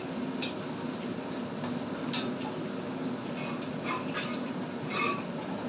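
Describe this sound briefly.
Utensils and a metal lid knocking against a wok while vegetables are stir-fried: a scattering of light clinks and clicks.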